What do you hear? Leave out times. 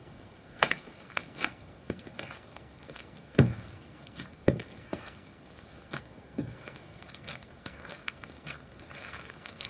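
Fluffy slime with foam beads mixed in, being kneaded, stretched and folded by hand in a glass dish: irregular sticky crackles and pops, with a few louder pops here and there.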